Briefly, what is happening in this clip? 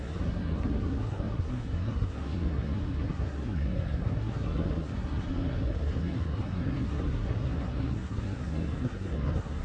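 Heavy wind buffeting the camera microphone on a Kawasaki KLR 650 riding at road speed, with a steady drone from the motorcycle underneath.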